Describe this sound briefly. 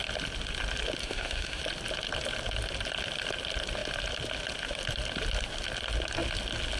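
Underwater ambience picked up by a camera held below the surface: a steady, muffled water noise with many faint scattered clicks.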